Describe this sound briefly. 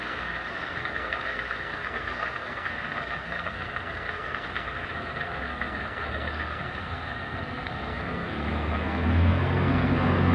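Air from an aquarium air tube bubbling up through shallow water in a small pond, a steady fizzing.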